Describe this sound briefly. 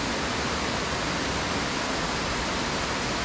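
A fast-flowing mountain stream rushing over rocks.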